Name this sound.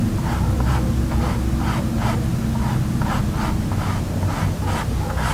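paintbrush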